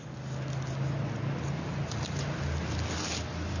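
Steady low engine hum of street traffic, growing louder, with a short rasping scrape a little after three seconds in.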